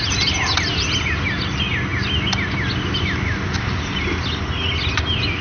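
Small songbirds chirping and singing in the background, many short quick notes repeated throughout, over a steady low outdoor rumble.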